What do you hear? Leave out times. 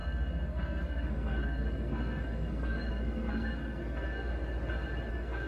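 Train pulling slowly into a station.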